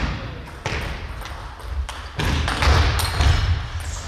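Table tennis rally ending: sharp ball hits, then thuds and scuffs of the players' shoes on the sports-hall floor, with a louder, noisier stretch of thumping in the second half.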